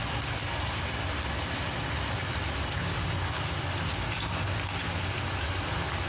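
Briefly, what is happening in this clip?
Belgian Malinois chewing raw chicken feet, with scattered short crunches and clicks of bone over a steady background hiss and low hum.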